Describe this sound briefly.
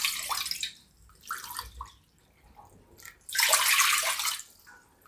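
Water poured cupful by cupful from a measuring cup into a metal pot.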